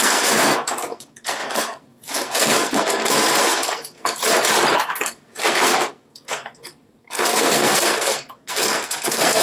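Colored pencils and other drawing utensils rattling and clattering as a hand rummages through a box of them, in bursts of about a second with short pauses between.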